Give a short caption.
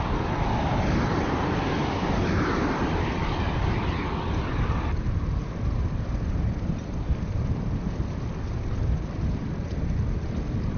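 Wind buffeting the microphone of a camera on a moving bicycle, a loud steady rumble, with road traffic passing alongside.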